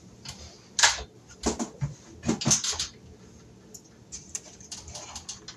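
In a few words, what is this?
handling noise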